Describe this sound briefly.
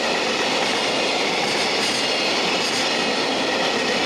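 A freight train hauled by an EF210 electric locomotive running past with a long string of container wagons.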